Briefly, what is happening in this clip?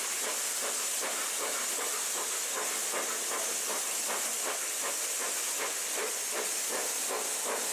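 BR Standard Class 4MT 4-6-0 steam locomotive 75078 working a train, heard from on board: rhythmic exhaust beats over a steady hiss of steam.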